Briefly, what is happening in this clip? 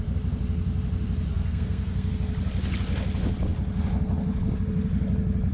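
Can-Am ATV engine running steadily as the quad rides through shallow muddy water, with a steady low hum and a faint whine above it throughout.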